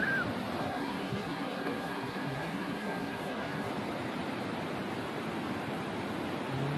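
Steady rush of falling and cascading water from Kegon Falls and the rocky rapids below it, an even noise that does not change. A short high chirp sounds just after the start.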